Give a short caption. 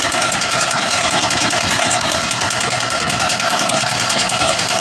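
Mense RP 8L clearing shear on a Rigitrac SKH95 tractor's boom cutting through brush and saplings: the tractor engine and hydraulics run steadily with a steady whine, over a rapid clatter from the cutting head.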